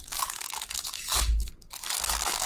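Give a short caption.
Hockey card pack wrapper torn open and crinkled by hand, in three bursts of tearing and crackling.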